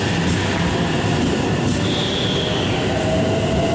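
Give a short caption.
JR 313-series electric train pulling along a station platform and accelerating away. The motor whine rises steadily in pitch over the rumble of the wheels and a faint clicking from the rails.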